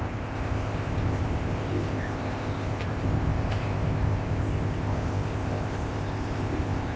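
City street traffic noise with a steady low droning hum, like an idling engine, that fades out near the end.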